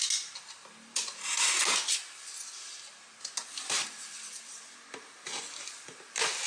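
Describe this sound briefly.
Cardboard box of tangerines being opened and handled.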